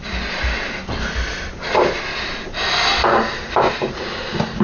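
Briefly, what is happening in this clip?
A bottle and a drinking glass knocked and set down on a tabletop.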